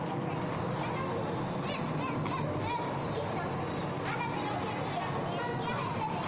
Av Calle, Bogotá, Colombia - Park in wetland in Bogota
Children's park in Bogota in a wetland Between 2 avenues with kids laughing and screaming, this place three fundamental sounds like the wind, light metal hits against floor (cars passing by fast) and traffic. We can hear also some sound signs like hanging bells that sound with strong wind, children scream, children's toys hitting the floor and a small car horn. Also for some sound marks, we can hear the kids voices, their steps, and birds in the wetland.